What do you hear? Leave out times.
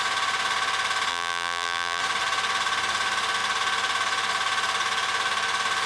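Film projector running: a steady mechanical whir with a constant hum, unchanging throughout.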